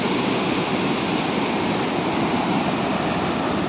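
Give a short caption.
Steady rush of a fast-flowing river running over rocky rapids.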